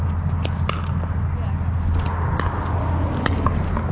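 Pickleball paddles striking the hollow plastic ball during a rally: a series of sharp pops at irregular intervals, the loudest about a second in and again about three and a half seconds in, over a steady low rumble.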